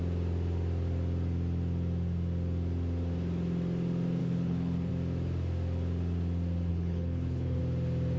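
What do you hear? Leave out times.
Beechcraft Baron B55's twin six-cylinder piston engines and propellers running at climb power after takeoff, heard from inside the cockpit.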